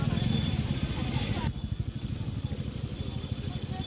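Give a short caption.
Indistinct voices of people talking in the background over a steady, fast-pulsing low rumble.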